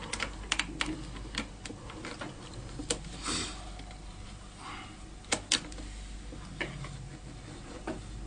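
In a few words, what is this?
cable handling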